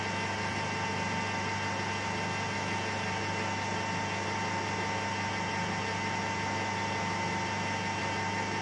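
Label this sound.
lathe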